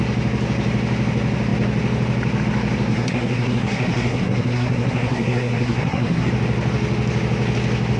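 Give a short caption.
An engine running steadily at low revs with an even, unchanging pitch.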